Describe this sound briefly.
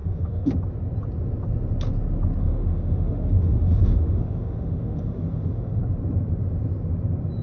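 Car interior noise while driving: a steady low rumble of engine and tyres on the road, heard from inside the cabin.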